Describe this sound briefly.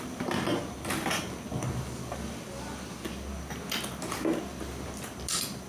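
Metal forks clinking and scraping against steel plates as two people eat fried momos: a handful of sharp, irregular clinks with quieter chewing between them.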